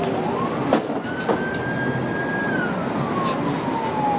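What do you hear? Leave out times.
Mercedes-Benz Conecto city bus running, with a whine over the running noise. The whine climbs quickly, holds at one high pitch.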